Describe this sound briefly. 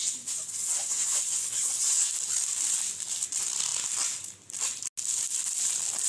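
Plastic courier mailer and clear plastic wrapper crinkling and rustling as they are cut open with scissors and handled, the garment pulled out of the packaging.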